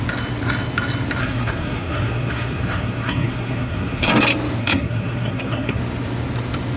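Small metallic clicks and taps as a wire drawing machine's capstan is handled and fitted on its shaft. About four seconds in comes a louder, sharp metal clatter, with one more sharp click just after. A steady low hum runs underneath.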